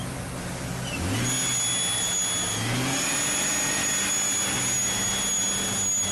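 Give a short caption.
A 2001 Jeep Cherokee's 4.0-litre inline-six is running with a loud, high-pitched, almost tea-kettle-like whistle from the engine bay.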